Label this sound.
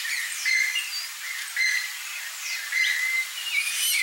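songbird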